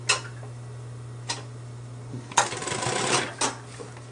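Consew 225 industrial walking-foot sewing machine running a short burst of stitches, a little under a second long, about two and a half seconds in. A few sharp clicks come before and after it, over a steady low hum.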